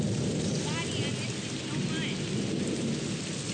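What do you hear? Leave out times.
Audience applauding and cheering.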